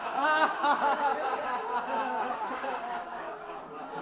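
A group of people laughing together, many voices overlapping at once, easing a little near the end. This is the deliberate, reasonless laughter of a laughter yoga session.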